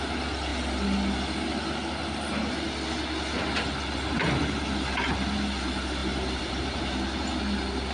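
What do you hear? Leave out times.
Kobelco SK200 hydraulic excavator's diesel engine running steadily under working load while it swings and digs soil, with several sharp knocks scattered through.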